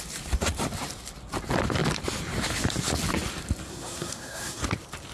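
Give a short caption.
Chickens clucking.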